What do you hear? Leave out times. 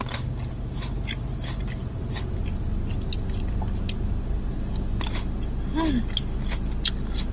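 Close-up chewing of green grapes: wet crunches and mouth clicks scattered all through, over a steady low hum.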